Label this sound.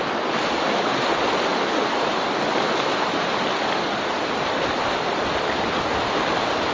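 river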